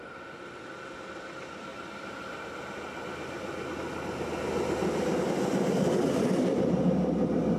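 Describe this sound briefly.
Yellow rail maintenance vehicle running along the track, a steady hum with a held whine that grows louder as it approaches and passes close.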